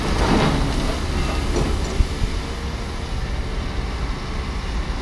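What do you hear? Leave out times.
Volvo tracked excavator running steadily as it tears down a brick building.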